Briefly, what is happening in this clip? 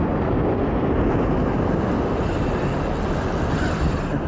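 Steady wind rumble on the microphone, with surf.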